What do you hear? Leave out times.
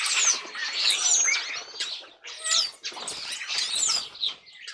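A flock of European starlings chattering, a dense, unbroken mix of overlapping chirps, clicks and rising and falling whistles.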